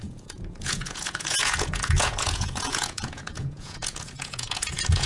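Foil wrapper of a football trading card pack crinkling and crackling irregularly as it is handled and torn open.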